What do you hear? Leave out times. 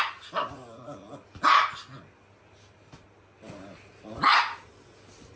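Small Maltipoo (Maltese and toy poodle cross) dog barking.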